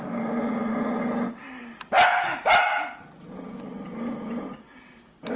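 Cocker spaniel 'talking' for beer: a drawn-out growling grumble, then two sharp barks a little over one and a half seconds in, then more low grumbling.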